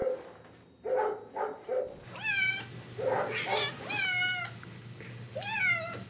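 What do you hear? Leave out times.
Cat meowing: three drawn-out meows that rise and fall in pitch.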